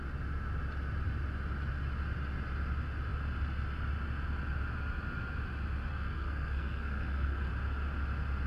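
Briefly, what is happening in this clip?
Massey Ferguson 7485 tractor working under load pulling a plough and furrow press, heard from the press.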